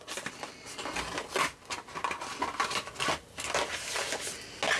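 Thin printed cardboard gift box being opened by hand: its flaps rustle and tap in a scatter of short, irregular clicks.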